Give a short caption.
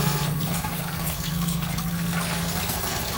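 Water running and splashing.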